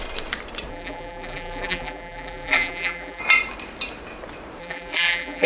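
Small metallic clicks and clinks of a pin-tumbler lock cylinder being handled: the key turned to lock it back up and the cylinder worked out of the vise. A couple of the clinks ring briefly, and there is a sharper click about five seconds in.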